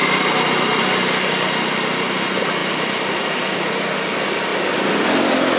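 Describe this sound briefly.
Traffic passing on a road.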